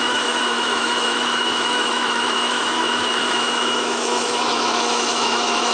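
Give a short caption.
Electric mixer grinder grinding a thick oat, date, banana and cocoa batter.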